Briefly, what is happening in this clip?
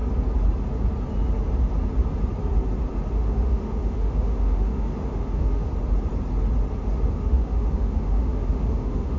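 Steady low rumble inside a car stopped at a traffic light.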